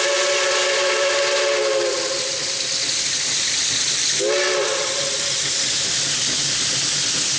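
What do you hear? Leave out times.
Steam locomotive No. 113's multi-chime steam whistle sounding a chord.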